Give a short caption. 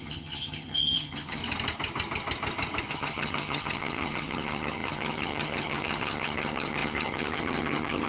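Eicher 242 tractor's diesel engine running as it pulls a trolley, with a fast, even firing rhythm.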